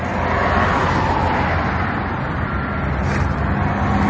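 Motor vehicle noise: a steady low engine hum with road noise that swells about a second in.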